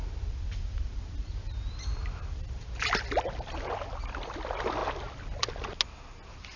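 Water splashing for about two and a half seconds near the middle as a smallmouth bass is let go back into a shallow river, over a steady low rumble. Two sharp clicks near the end.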